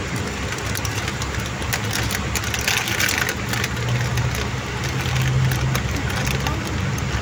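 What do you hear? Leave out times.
Passenger train pulling slowly out, heard from on board.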